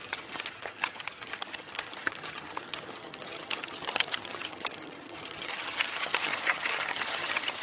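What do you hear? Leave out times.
Bicycle tyres rolling over a gravel path.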